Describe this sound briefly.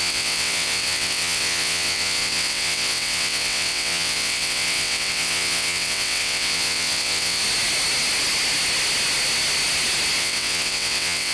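Blade 180QX micro quadcopter's four motors and propellers, heard through the camera it carries: a loud, steady high whine over hiss. The pitch wavers slightly a few times.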